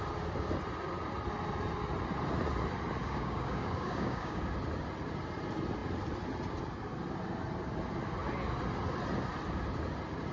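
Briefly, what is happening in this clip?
Kubota DC-105X rice combine harvester running steadily while cutting rice, its diesel engine and threshing machinery going at an even pitch.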